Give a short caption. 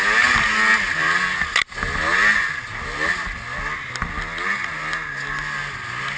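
2007 Ski-Doo MXZ 600 XRS snowmobile's two-stroke twin engine revving up and down repeatedly while riding through snow.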